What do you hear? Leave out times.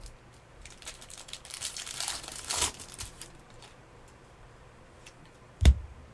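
Baseball trading cards being handled and flipped through by hand.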